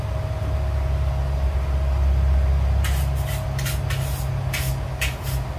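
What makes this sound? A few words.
wire brush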